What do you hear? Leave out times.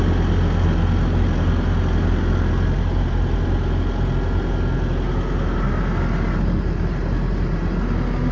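SANY SY135C excavator's diesel engine running steadily.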